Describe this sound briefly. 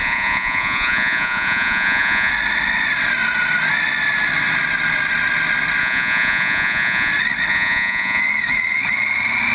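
Motorcycle engine running on a downhill ride. Its pitch slowly rises and falls with the throttle and dips sharply a few times, over steady wind and road noise.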